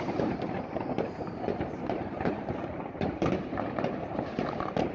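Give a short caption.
Many fireworks and firecrackers going off at once, near and far: a dense, unbroken mix of bangs, pops and crackling, with aerial shells bursting overhead.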